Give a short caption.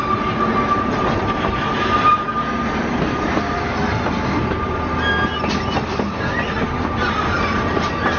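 Oigawa Railway Ikawa Line passenger coaches running on jointed track, heard through an open window. The wheels click over the rail joints under a steady running rumble, and a steady high squeal from the wheels holds throughout as the train rounds a curve.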